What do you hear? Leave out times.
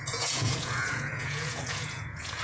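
A cooking utensil scraping and knocking against a pan as noodles are tossed and mixed.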